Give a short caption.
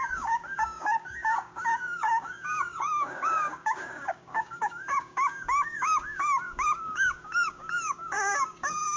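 Nova Scotia Duck Tolling Retriever puppies about two and a half weeks old whimpering and squeaking.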